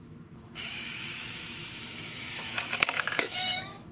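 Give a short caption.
Battery-powered cat coin bank at work: its small motor whirs in two spells as the lid lifts and the cat's paw pulls the coin off the plate. A quick run of sharp clicks follows as the coin drops in and the lid snaps shut.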